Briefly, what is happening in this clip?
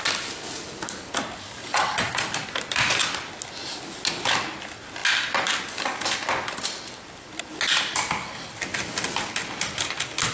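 Irregular clicks and taps of fingers handling the plastic underside of an HP Pavilion dv6000 laptop and its internal parts, coming in uneven clusters.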